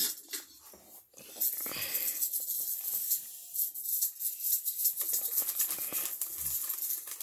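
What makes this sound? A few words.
snack wrapper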